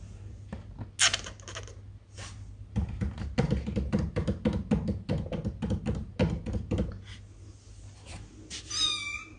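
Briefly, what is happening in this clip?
Maine Coon kittens mewing.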